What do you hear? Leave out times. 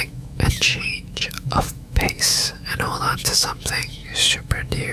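A man whispering softly close to the microphone in short phrases, with several sharp short clicks in between.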